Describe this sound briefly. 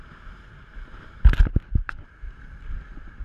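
Steady rush of wind and water from an Ultra 30 sailboat moving fast under sail.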